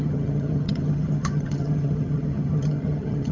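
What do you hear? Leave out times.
Cabin noise aboard an Airbus A350-900 taxiing: a steady low rumble and hum from its Rolls-Royce Trent XWB engines at taxi power and the rolling aircraft, heard from inside the cabin. A few sharp clicks or rattles of cabin fittings.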